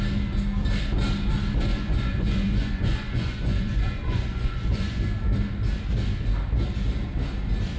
Ln., Sec., Lixing Rd., Sanchong Dist., New Taipei City - Traditional temple festivals